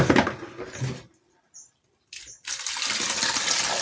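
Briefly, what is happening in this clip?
Kitchen tap running into a sink while soaked beans are rinsed in a plastic sieve to wash off their skins.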